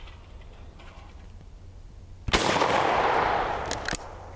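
A single shotgun shot about two seconds in at a sporting clays target, with a long decaying echo, followed by two quick sharp clicks.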